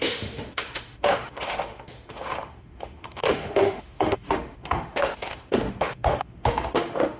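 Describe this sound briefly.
Handling of packaging.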